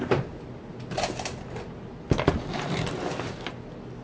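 Handling noise as a clay sculpture is lifted off a wooden turntable: rustling and scraping, with one sharp knock a little over two seconds in, the loudest sound.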